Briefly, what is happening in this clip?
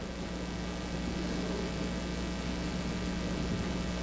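A church congregation rising from the pews.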